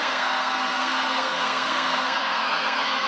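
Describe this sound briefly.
Radio-controlled Liebherr 956 hydraulic excavator working, its electric hydraulic pump and motors whirring steadily.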